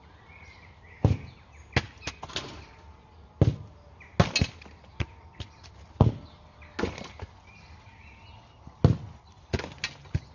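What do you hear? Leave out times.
A leather football being kicked again and again on grass.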